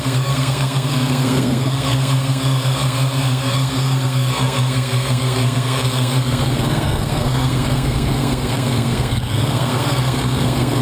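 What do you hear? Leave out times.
Parrot AR.Drone quadcopter's four electric motors and propellers, heard from on board, buzzing steadily in flight.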